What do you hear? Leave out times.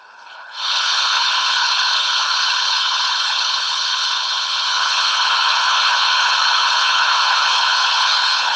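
Steam hiss from the sound decoder of a model D16/3 steam locomotive (Wheeltappers sound project), played through its small on-board speaker.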